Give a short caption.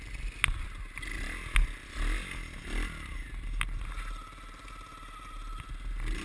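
Small 110cc single-cylinder four-stroke pit-bike engine being ridden, its revs rising and falling repeatedly, with scattered clatters and knocks.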